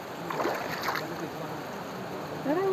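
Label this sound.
stone splash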